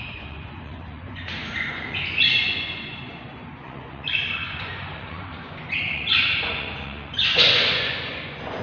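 Budgerigar chicks in the nest box calling: a series of short chirping calls, some in quick pairs, the loudest near the end. A steady low hum runs underneath.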